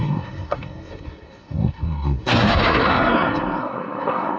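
A gunshot from across the valley: a sharp crack about halfway through, followed by a long echo dying away over the wooded hillsides. A fainter crack comes about two seconds later. Low rumbling sounds come before the shot.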